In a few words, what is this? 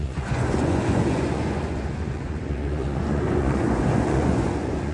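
sea waves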